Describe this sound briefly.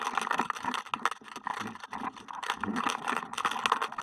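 Underwater action camera on a fishing line knocking and rattling in its housing as the jig is jerked, a dense stream of irregular clicks.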